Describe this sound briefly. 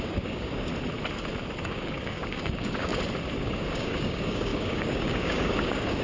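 Wind rushing over the camera microphone and a mountain bike's tyres and frame rattling over a rocky dirt trail.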